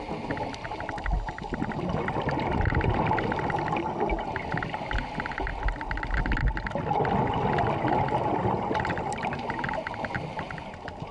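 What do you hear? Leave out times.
Scuba regulator breathing underwater.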